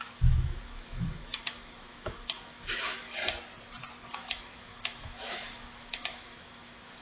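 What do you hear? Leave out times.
Irregular clicking of a computer mouse and keyboard, with a few dull low thumps mixed in.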